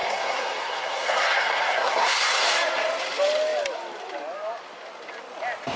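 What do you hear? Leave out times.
Rally car engine at full throttle, its pitch repeatedly climbing and dropping as the driver shifts gears and lifts, with gravel and tyre noise and a few sharp knocks.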